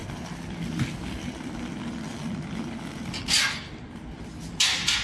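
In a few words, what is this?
street traffic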